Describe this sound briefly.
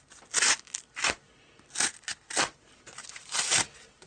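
XC75 carbon-steel neck knife cutting and chopping through a stiff yellow sheet: an irregular run of sharp cracks, scrapes and tearing sounds as the blade bites and the sheet breaks.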